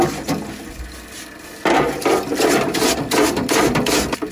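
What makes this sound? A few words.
scrub brush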